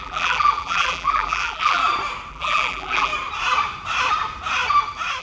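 A run of short animal calls, about three a second, cut off suddenly near the end.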